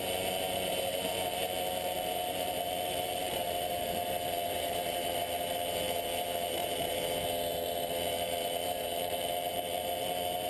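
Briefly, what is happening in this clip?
The two-stroke engine of a 1971 Tunturi Maxi moped running steadily while riding, heard up close from the moped itself.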